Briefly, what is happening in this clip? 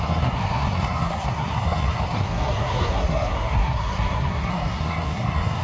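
Long container freight train rolling past: a steady rumble of wagon wheels on the rails.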